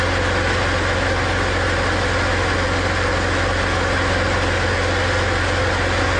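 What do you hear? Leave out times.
Single-engine light aircraft's piston engine and propeller running steadily in flight, heard from inside the cabin as an unchanging loud, low drone.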